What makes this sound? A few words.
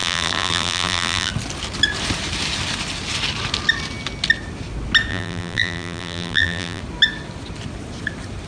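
lovebird chick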